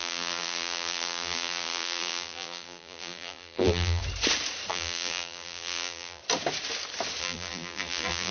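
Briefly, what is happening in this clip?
Dead wooden sticks from an old bushcraft shelter being pulled out, dragged and tossed through dry leaf litter. Long crackling rustles carry sharp snaps and a couple of heavy thuds as the wood lands.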